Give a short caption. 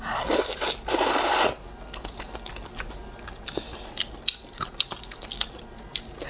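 Close-up eating sounds of rice noodle soup: chewing and slurping noodles and broth, with repeated small clicks and scrapes of chopsticks and a plastic spoon against a metal bowl.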